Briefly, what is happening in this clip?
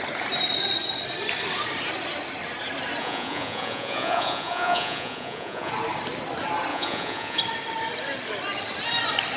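Basketball game play on a hardwood gym court: the ball bouncing, short high squeaks, and players' and spectators' voices echoing through the hall.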